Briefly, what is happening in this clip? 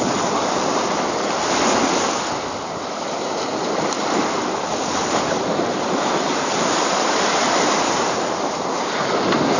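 Small sea waves breaking and washing up a sandy, shell-strewn beach.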